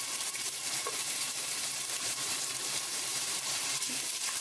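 Crushed ginger sizzling steadily in hot coconut oil in a pot.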